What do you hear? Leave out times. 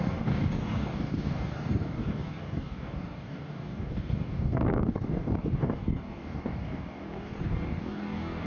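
Wind buffeting the microphone of a moving motorbike, with the bike's engine and road noise running underneath. The rush is loud and uneven.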